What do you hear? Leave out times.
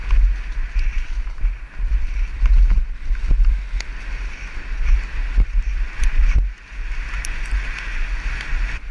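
Wind buffeting a helmet-mounted camera's microphone and the rumble and rattle of a mountain bike rolling fast down a dirt and rock trail.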